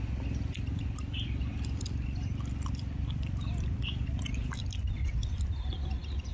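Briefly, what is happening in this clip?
Steady low rumble of wind on the microphone, with a few faint scattered clicks.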